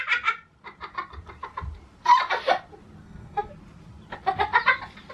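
A boy and a woman in a fit of giggling laughter: rapid ha-ha pulses at first, dropping to softer giggles, then swelling into louder bursts twice.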